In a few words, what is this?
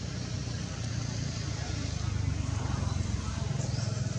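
vehicle engine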